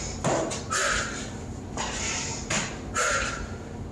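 A woman's sharp exhalations, one about every two seconds, with soft thumps and scuffs of sneakers stepping on a floor mat during cross lunges.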